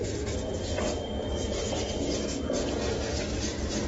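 Marker pen writing on a whiteboard, the tip faintly scratching and squeaking across the board stroke by stroke.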